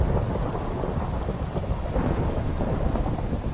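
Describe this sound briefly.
A long roll of thunder over steady rain.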